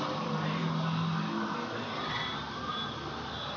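Na'vi River Journey's ambient forest soundscape: a steady rushing hiss with gliding whistle-like calls over it and a low held tone from about half a second to one and a half seconds in.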